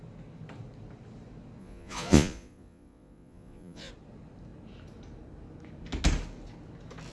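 Two short, sudden thumps about four seconds apart, the first the louder, over a low steady room hum with a few faint clicks.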